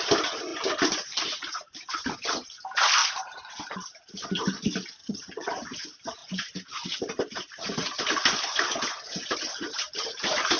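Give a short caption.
Running water splashing into a small glass fish tank while it is scrubbed by hand with a sponge, no soap, with irregular knocks and scrapes of the glass and basin.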